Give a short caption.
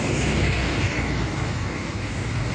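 Road traffic going by: a steady rumble of engines and tyre noise.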